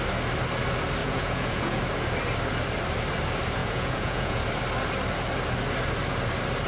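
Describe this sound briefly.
Truck-mounted water-well drilling rig's engine running steadily, a constant low hum with no change in speed.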